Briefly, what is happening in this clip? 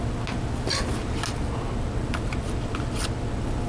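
Hockey trading cards being handled and flipped through: scattered light clicks and brief rustles of card stock.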